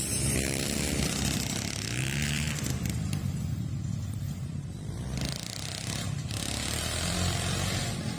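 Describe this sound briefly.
Old pickup truck engine revving hard on a dirt racing circuit, its pitch rising and falling again and again as the truck accelerates and eases off.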